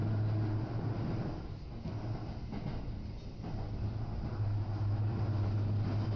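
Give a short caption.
Electric commuter train running, heard from inside the carriage: a steady rumble under a strong low hum.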